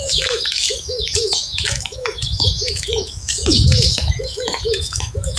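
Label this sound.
birds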